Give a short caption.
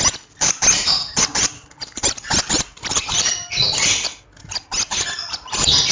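Lovebird chicks giving rapid runs of short, raspy, high-pitched begging squeaks.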